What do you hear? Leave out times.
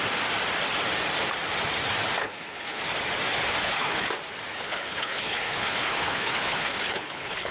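Heavy downpour in a hailstorm: a dense, steady hiss of rain and hail, with scattered sharp knocks of hailstones striking close by.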